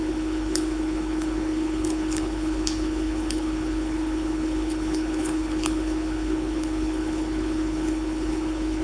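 Small paper embellishment being handled and pressed onto a cardstock scrapbook page, giving scattered faint clicks and crinkles at irregular intervals. A steady electrical hum runs underneath.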